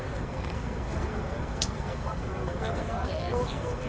Atmosphere before Demonstration Budapest - Atmosphere before Demonstration
A guy called Ahmed was convicted for ten years because of 'terrorism'. He spoke through a megaphone during refugees crossed the former closed border to Hungary and threw three objects, but it is unclear if he hit someone. Named after the village 'Racoszi' the eleven imprisoned refugees are supported by a campaign of the group MIGSZOL. Recorded with a Tascam DR-100